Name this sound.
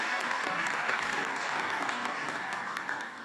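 applause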